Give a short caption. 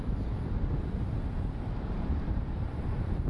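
Steady wind noise buffeting a helmet-mounted GoPro in an open skeleton housing, as it moves at road-race speed among a pack of bicycles. A dense, even rumble, strongest in the low range.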